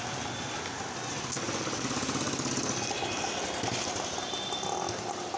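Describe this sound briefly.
Street traffic: vehicle engines running steadily.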